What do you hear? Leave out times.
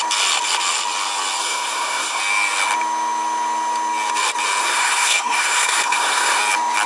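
Bowl gouge cutting the outside of a wet, off-round half-log bowl blank spinning on a wood lathe: a rough shaving noise that swells and fades with each pass, over a steady whine from the lathe.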